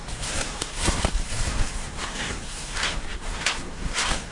Soundscapes > Nature
footsteps marshy ground 1
walking in May in the marshy fields of the island of Foula. Recorded with a zoom H5